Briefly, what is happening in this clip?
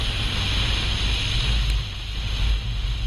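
Van's RV-7 light aircraft on landing rollout: steady engine and propeller drone over a heavy low rumble from the main gear and airflow.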